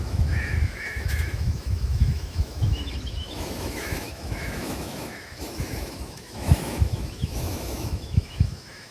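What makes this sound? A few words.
birds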